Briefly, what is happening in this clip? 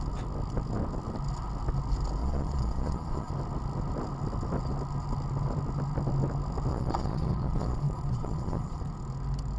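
Steady wind rush and tyre rumble from a bicycle rolling along asphalt at about 25 km/h, heard through an action camera's microphone on the moving bike.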